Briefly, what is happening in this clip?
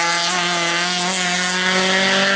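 Peugeot 106 hill-climb race car engine revving hard under acceleration, its pitch climbing and dropping sharply again and again as it shifts up and down through the gears.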